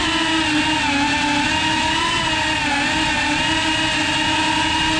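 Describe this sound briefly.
Small FPV quadcopter's motors and propellers whining at a steady pitch with several tones.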